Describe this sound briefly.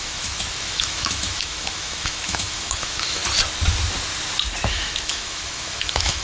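Close eating sounds: a spoon scraping and clicking in a tub of ice cream.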